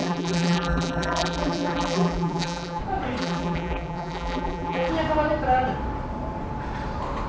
lisbon, calcada do lavra - cable car station
upper station of the tram. one waggon departing downwards, the other one arriving. echos of nearby construction workers in this narrow street.
1 July 2010, ~13:00